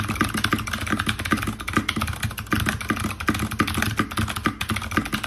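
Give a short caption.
Fast typing on a mechanical keyboard with Zeal Clickiez clicky switches, KAT-profile keycaps and a stock NK65 Entry Edition case: a dense run of sharp key clicks.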